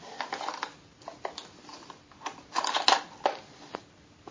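Hard plastic packaging being handled as a pair of headphones is worked out of its box: irregular clicks and rustling, with a louder cluster of clatter about three seconds in.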